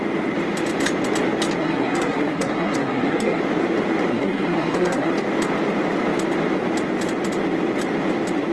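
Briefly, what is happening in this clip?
Boeing 737-800 cabin noise in flight: the steady rush of airflow and the CFM56 turbofan engines, with a steady hum that comes and goes and scattered light ticks and rattles. The aircraft is descending toward landing.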